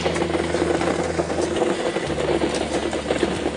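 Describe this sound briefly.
Kubota MX5100 tractor's diesel engine running steadily under load as it drags a land plane over a gravel road, the blades scraping and rolling loose gravel.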